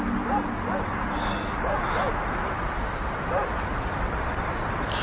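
Crickets chirping in a steady, fast, high trill over a low background hum.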